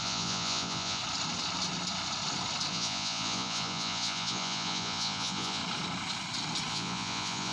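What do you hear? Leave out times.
New Holland tractor's diesel engine running steadily while it drives a small square baler through the PTO, baling dry sugarcane leaves.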